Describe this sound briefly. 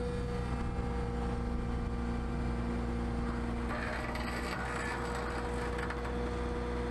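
Bucket truck's diesel engine speeding up and holding a raised, steady speed to drive the hydraulic pump.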